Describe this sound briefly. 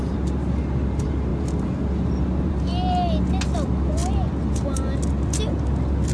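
Steady low drone of an airliner cabin in flight, with scattered light clicks of a 3x3 Rubik's cube being turned.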